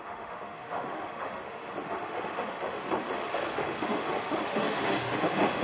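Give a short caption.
Diesel railcar approaching along the track, growing steadily louder, its engine humming under the clatter of wheels over the rails.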